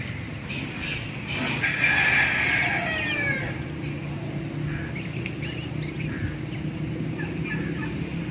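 Rose-ringed parakeet giving a faint, brief warbling chatter about a second in, with pitches falling away at the end, after a few soft chirps; otherwise quiet.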